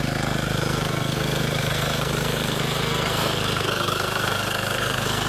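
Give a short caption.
Diesel power weeder (MY-673D) running under load, its small single-cylinder diesel engine chugging steadily as the rotary tines churn through soil.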